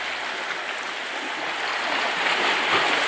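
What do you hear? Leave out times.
Sea waves washing against a rocky shore, a steady rushing noise.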